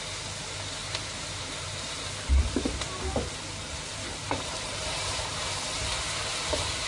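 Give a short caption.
Sliced onions and peppers sizzling in a frying pan while a wooden spatula stirs them, with occasional knocks of the spatula against the pan.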